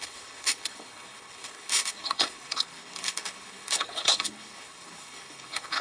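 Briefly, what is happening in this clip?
A few sharp knocks.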